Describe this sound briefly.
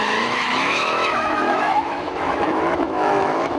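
Ford Mustang drift cars sliding sideways, engines revving up and down hard over continuous tyre squeal and skidding. The pitch of both engine and squeal keeps rising and falling.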